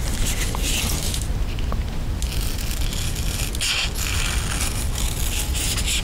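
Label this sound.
scissors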